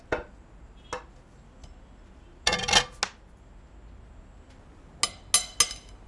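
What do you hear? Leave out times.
Frying pan and spatula knocking and clinking against a ceramic plate as a cooked omelet is slid out of the pan.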